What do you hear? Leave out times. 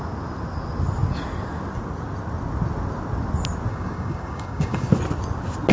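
Outdoor background hiss with a few soft knocks.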